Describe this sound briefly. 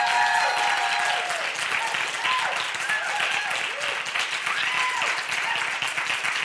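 Audience applauding and cheering.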